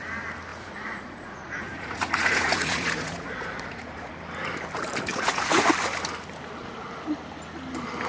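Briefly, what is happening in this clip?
Birds calling in runs of short, repeated calls.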